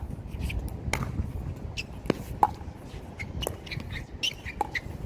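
Pickleball paddles striking the hollow plastic ball in a rally, a sharp pock about once a second.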